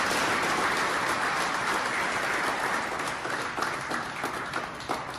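A group of people applauding: dense, steady clapping that slowly dies down near the end.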